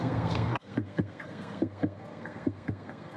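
A steady low hum that cuts off abruptly about half a second in, followed by scattered light knocks and clicks.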